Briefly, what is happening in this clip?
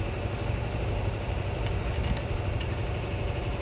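Workshop noise: a steady low hum throughout.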